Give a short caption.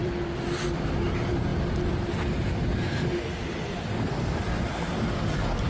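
Outdoor road traffic: a motor vehicle running nearby over a low rumble.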